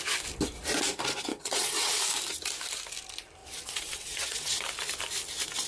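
Bubble wrap crinkling and crackling under a small succulent pot as it is pressed and turned on it, with coarse grit trickling in from a plastic scoop. The sharpest crackles come about half a second in, then softer rustling follows.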